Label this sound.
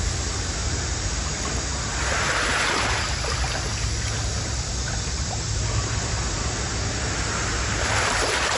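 sea waves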